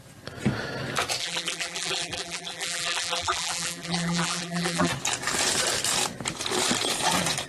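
Foil wrapper of a 2019 Bowman Draft jumbo card pack crinkling and tearing in the hands as the pack is opened. It is a faint, continuous run of small crackles, with a few louder ones.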